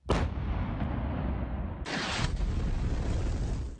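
Two bomb explosions. The first blast comes sharply about a third of a second in and dies away in a long low rumble. A second, brighter blast about two seconds in rumbles on until the end.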